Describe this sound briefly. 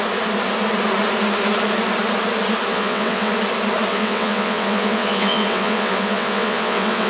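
Many honey bees buzzing in flight, a steady, even drone.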